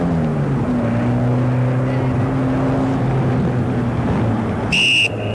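A car's engine running hard as it is driven through a slalom course of cones, its pitch rising briefly near the start and then holding steady. About four and a half seconds in, a short shrill whistle blast sounds over it, followed by a fainter tone of the same pitch.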